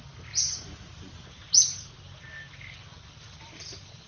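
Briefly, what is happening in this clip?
A bird chirping repeatedly.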